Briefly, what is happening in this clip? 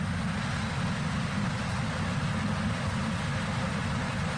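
John Deere S660 combine harvesting corn alongside a John Deere 9410R tractor pulling a grain cart: steady, loud running of engines and harvesting machinery.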